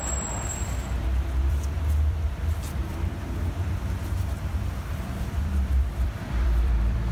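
Loud, steady low outdoor rumble that swells and dips, with a fainter hiss above it.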